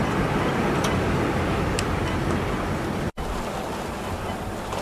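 Heavy rain falling outside, heard as a steady hiss with a few faint sharp drip ticks. The sound drops out for a moment about three seconds in.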